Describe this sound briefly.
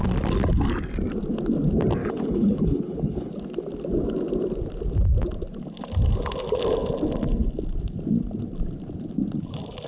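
Muffled underwater sound from a camera held below the surface: uneven low rumbling of moving water, with a few louder bubbling gurgles.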